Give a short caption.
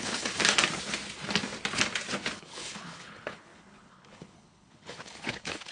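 Household items being handled and put away: rustling along with the clatter and knocks of bottles, containers and tins set on cupboard shelves, in irregular bursts with quieter gaps.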